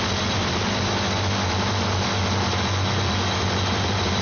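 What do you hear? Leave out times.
Titan TTB653 SDS hammer drill boring a large masonry bit into a concrete block: a loud, steady motor whine with vibration from the hammer action, the bit going in ridiculously easy.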